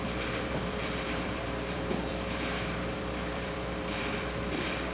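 Steady hum with a hiss and a few constant unchanging tones that hold evenly throughout.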